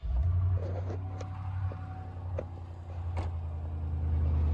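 GMC pickup's 6.0-litre Vortec V8 cold-starting: it fires almost instantly, a fraction of a second in, then runs at a steady idle.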